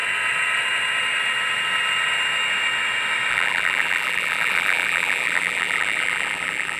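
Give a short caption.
Digitrax sound decoder in an Athearn SD40-2 model locomotive playing its diesel prime mover sound through the model's small speaker, at maximum prime mover volume, as the model runs along the track. The engine sound rises in pitch a few times as it revs up.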